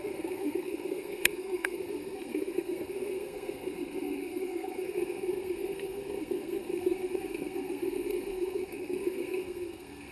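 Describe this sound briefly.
Boat machinery heard underwater through a camera housing.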